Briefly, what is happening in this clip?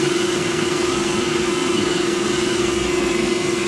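Rotovac rotary extraction carpet cleaner running on carpet, its spinning heads and suction working together as a steady, unchanging hum with a hiss over it.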